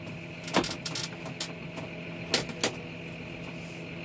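John Deere 6195R tractor's six-cylinder diesel running steadily, heard from inside the cab, with a handful of sharp clicks in the first three seconds as the controls are worked.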